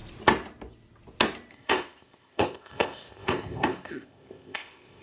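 Hammer tapping the stator side cover of a Yamaha Warrior 350 ATV engine into place over its new gasket. There are about eight sharp knocks at uneven spacing, the first the loudest.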